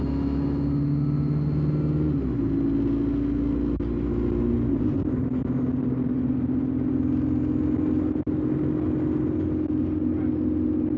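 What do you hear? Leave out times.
ADL Enviro 200 Dart single-deck bus on the move, heard from on board.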